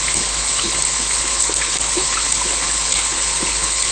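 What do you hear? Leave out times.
Night-time outdoor ambience: a steady hiss over a low steady hum.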